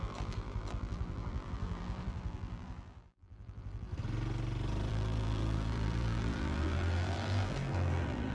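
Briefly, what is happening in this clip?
Honda Super Cub C125's single-cylinder four-stroke engine running under way, with road noise.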